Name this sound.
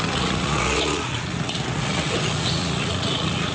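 traffic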